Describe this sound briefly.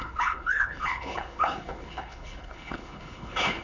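Young Rhodesian Ridgeback puppies whimpering and squealing.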